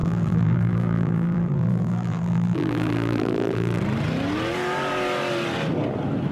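Off-road race vehicle's engine revving, its pitch rising and falling. About three seconds in it gets rougher and noisier, with the revs climbing, and the roughness drops away about six seconds in.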